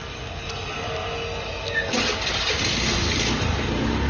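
A road vehicle's engine swells in nearby about two seconds in, a burst of hiss followed by a low rumble that carries on.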